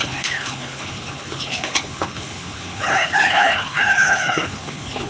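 A rooster crowing once, about two and a half seconds in, the call ending in a falling, drawn-out note. Under it are a steady low hum and a few light taps.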